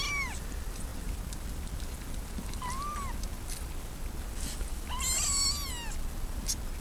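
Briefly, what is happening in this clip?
Two-week-old Siamese kittens mewing as they nurse.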